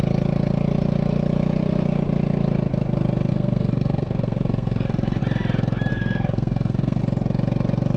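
A small engine running steadily at a constant speed, close by, with a fast even pulse and no change in pitch.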